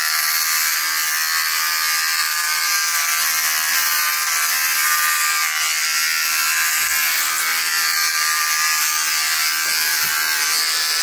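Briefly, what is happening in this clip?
Cordless electric hair clippers buzzing steadily as they cut through short hair on the sides and back of a head.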